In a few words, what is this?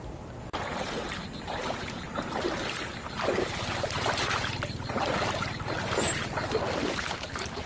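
water splashing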